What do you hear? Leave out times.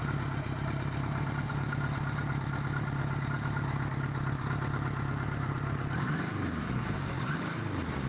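Ariel Square Four motorcycle's square-four four-cylinder engine running as the bike is ridden at low speed.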